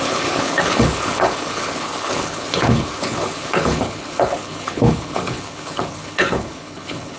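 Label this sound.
stirring pot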